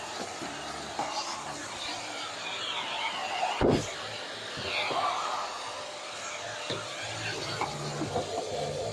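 Canister vacuum cleaner running as its hose cleans a car's interior, a steady hiss. A car door is shut with a single loud thud about three and a half seconds in.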